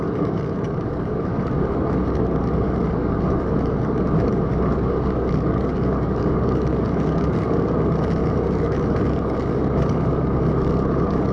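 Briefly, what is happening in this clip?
Roland Aircraft Z602 ultralight's engine and propeller droning steadily in cruise flight, heard inside the cockpit.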